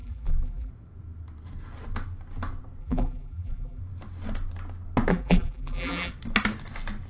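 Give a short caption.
Trading-card packaging being handled and opened.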